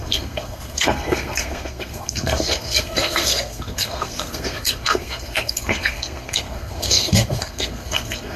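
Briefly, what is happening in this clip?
Close-up eating sounds of two people eating rice and spicy chicken with their hands: wet chewing, lip smacks and slurps in many short irregular clicks.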